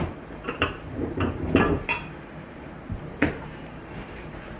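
Several sharp clinks and knocks over the first three and a half seconds as glass measuring cups and tools are handled and set down on a wooden workbench.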